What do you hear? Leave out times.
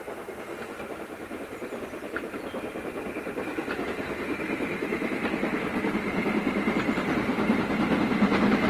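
BR Standard Class 4MT 2-6-0 steam locomotive working a train, its exhaust chuffing in quick beats.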